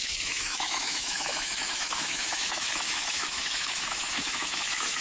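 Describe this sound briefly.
Fish frying in a pan of hot oil over a wood fire: a steady sizzle with many small crackles and pops.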